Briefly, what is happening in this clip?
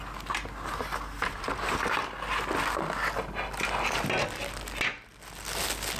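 Unpacking an IKEA Kungsfors stainless-steel rail: cardboard packaging scraping and rustling as the rail slides out of its box, plastic wrapping crinkling, and light metal clinks.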